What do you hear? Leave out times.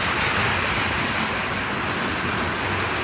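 Freight train of tank cars rolling past, its steel wheels rumbling steadily on the rails.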